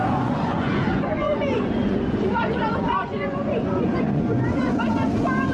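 Steel roller coaster train running along its track, a steady rumble, with people's voices and chatter over it.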